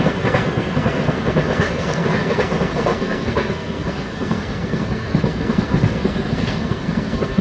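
Passenger train running along the track, heard from inside a carriage: a steady rumble with the wheels clattering over the rails.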